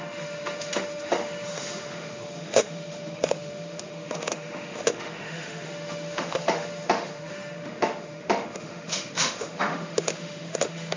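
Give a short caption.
A small hand blade cutting through the old welt stitching of a leather boot.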